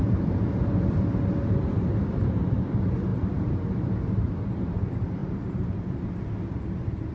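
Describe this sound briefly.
Boeing 787-8 cabin noise on the landing rollout: a steady heavy rumble from the wheels on the runway.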